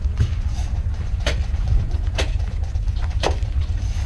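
Sharp single cracks from an airsoft firefight, five of them about a second apart, over a steady low rumble.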